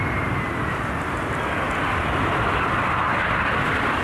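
Bombardier CRJ-900 landing, its twin rear-mounted GE CF34 turbofans heard as a high whine sliding slowly down in pitch over a rush of engine noise. The rush swells to its loudest about three seconds in as the jet passes closest on the flare.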